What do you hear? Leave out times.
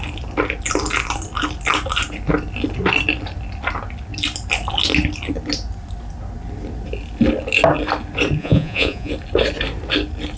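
Close-miked wet chewing of a mouthful of steamed white rice, a steady stream of short smacking clicks and squelches.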